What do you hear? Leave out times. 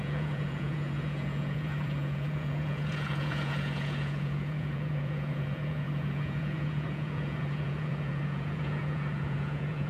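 Kobelco crawler excavators' diesel engines running steadily with a constant low hum.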